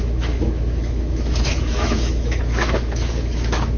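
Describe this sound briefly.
Handling noise: rustling with scattered light knocks and clicks as papers and objects are moved about on an office desk, over a steady low hum.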